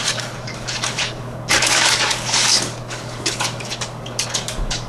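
Paper takeout bag rustling and crinkling as it is handled, in several bursts, loudest from about two to three seconds in, with small clicks between them over a faint steady hum.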